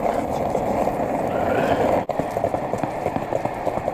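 Running footfalls on pavement as a person jogs with a husky on a chain leash: a quick series of sharp steps, several a second, after a brief dropout about two seconds in. Wind rushes on the microphone before the dropout.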